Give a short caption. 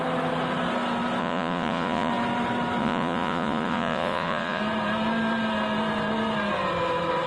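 FPV quadcopter's brushless motors and propellers whining steadily, several tones drifting up and down in pitch together as the throttle changes.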